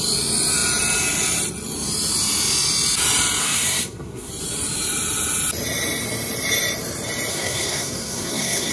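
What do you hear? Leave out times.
Bench grinder's abrasive wheel grinding a small steel cobbler's tool forged from bearing steel: a continuous harsh grinding rasp. It breaks off briefly several times.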